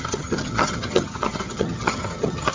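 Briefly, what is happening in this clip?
Masticating juicer's motor humming steadily while its auger crushes carrots, with dense, irregular cracking and crunching of carrot pieces being pressed into pulp.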